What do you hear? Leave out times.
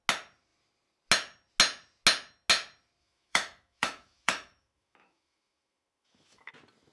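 Hand hammer striking a hot steel bar on an anvil, drawing out a taper for the poker's hook end.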